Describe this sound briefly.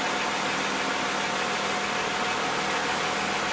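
2010 Toyota Camry's 2GR-FE 3.5-litre V6, at about 158,000 miles, idling steadily with the hood open while it warms up after a cold start. An even engine hum with a steady higher tone running through it.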